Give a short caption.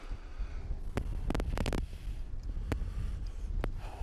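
Strong gusting wind buffeting the microphone with a heavy low rumble during a sudden wind-and-ice squall.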